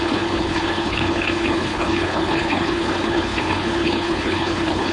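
A man eating spaghetti: faint chewing and a few light clicks of a metal fork twirling pasta on a wooden plate, over a steady low hum.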